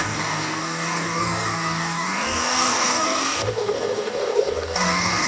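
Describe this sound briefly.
Countertop blender running, churning cheeseburgers and liquid into a thick slurry.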